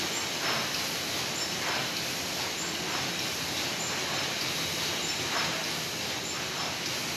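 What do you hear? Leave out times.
Sheet-fed offset printing press running for tin-plate printing.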